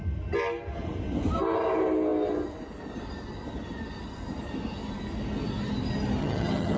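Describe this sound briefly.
Amtrak San Joaquin train sounding its horn for the grade crossing.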